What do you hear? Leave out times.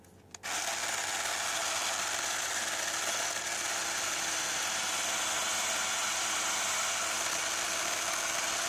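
Ryobi 10-inch battery chainsaw running flat out at a steady pitch while cutting through the base of a tree trunk.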